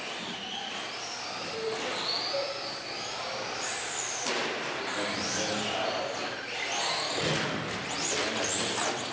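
Several Traxxas Slash electric RC short-course trucks racing. Their motors and gears whine in overlapping pitches that rise and fall as the drivers throttle up and brake.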